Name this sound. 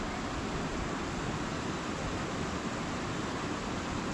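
floodwater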